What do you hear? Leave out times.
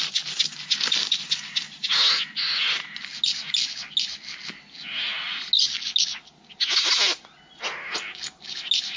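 Great bowerbirds giving harsh, rasping hissing calls at the bower, one after another in a long series of short calls, during the male's courtship display.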